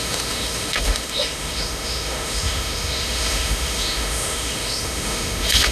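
Many small birds chirping in short, repeated falling calls over a steady outdoor background, with one sharp snap about half a second in and a quick double snap near the end.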